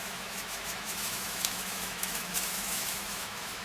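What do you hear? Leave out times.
Plastic cling film crinkling in irregular short crackles as gloved hands roll and press a minced-meat roulade in it, over a steady low hum.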